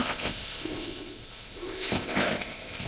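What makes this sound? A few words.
spatula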